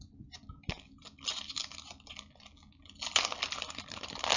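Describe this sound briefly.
Foil wrapper of a Pokémon booster pack crinkling and tearing as it is opened, in two rustling stretches.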